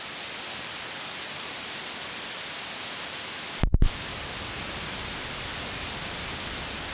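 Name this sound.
recording noise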